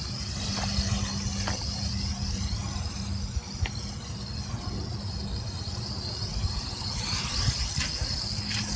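Traxxas Alias mini quadcopter's motors and propellers whining, the pitch rising and falling as it manoeuvres.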